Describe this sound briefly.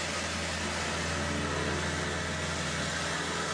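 Wheeled excavator running steadily while its hydraulic hedge-trimming head cuts through a hedge: a constant engine hum under an even hiss, unchanging throughout.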